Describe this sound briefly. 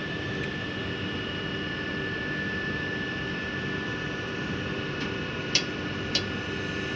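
Steady mechanical drone of industrial plant, such as factory ventilation machinery, with several constant whining tones.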